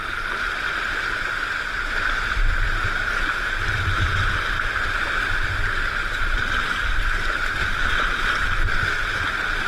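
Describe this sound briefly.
Steady rush of fast whitewater around a kayak on a small river in flood.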